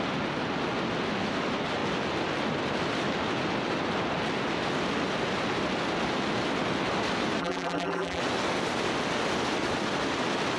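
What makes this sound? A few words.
road noise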